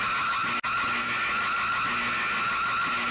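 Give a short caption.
Emergency alert system style alarm: a loud, harsh, steady screeching tone with a regular pulse running through it.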